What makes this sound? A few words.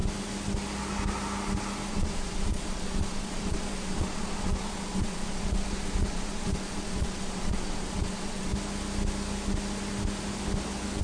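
hum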